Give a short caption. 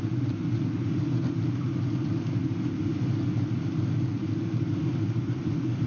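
Steady cabin rumble of a Boeing 777-200 airliner in flight, heard from a seat near the back of the cabin: engine and airflow noise, low and unchanging in level.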